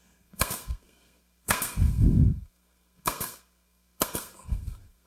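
Grex 18-gauge pneumatic brad nailer firing several times as brads are tacked into a plywood shop cart: a handful of sharp pops spread over the few seconds. The loudest and longest is about one and a half seconds in.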